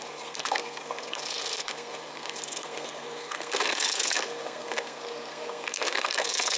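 Small clicks and three short rasping bursts of hand-tool work, as T30 fasteners are driven in to hold the plastic underbelly pan under the car. A faint steady hum runs underneath.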